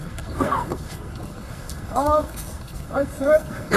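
A man's voice calling out a few short phrases, about two seconds in and again near the end, over low steady outdoor background noise.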